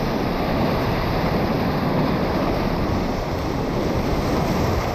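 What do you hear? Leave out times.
Whitewater rapids rushing loudly and splashing around a kayak's bow as it paddles through the waves, with spray hitting the microphone.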